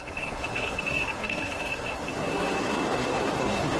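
Rushing water of a swollen river: a steady noise that grows louder toward the end. Over the first three seconds a high, broken tone sounds on and off.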